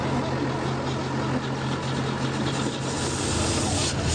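1961 Chevy Apache's 235 stovebolt inline-six, running on fuel poured into the carburetor, with a steady low note. Near the end a rushing hiss comes in and the engine grows louder as it starts to run away from itself, the accelerator stuck open.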